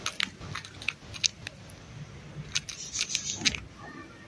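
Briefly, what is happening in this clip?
Cockatiel grinding its beak: faint, irregular clicking and crunching throughout.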